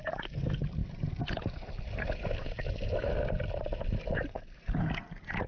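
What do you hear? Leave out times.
Water sloshing and gurgling around a camera used underwater while a freediver swims, with irregular sharp splashes.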